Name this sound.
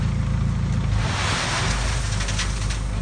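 dump truck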